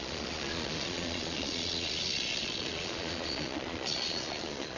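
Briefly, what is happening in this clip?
Norfolk Southern freight train's cars rolling past at speed: a steady rumble with the clatter of wheels over the rails.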